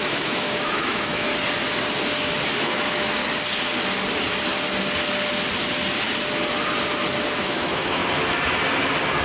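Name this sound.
factory machinery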